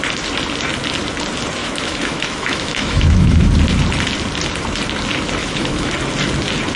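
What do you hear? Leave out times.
Steady heavy rain falling, with many close drops ticking.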